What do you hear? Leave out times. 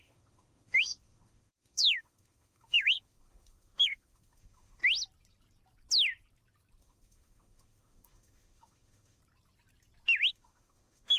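Red-cowled cardinal (galo de campina) calling.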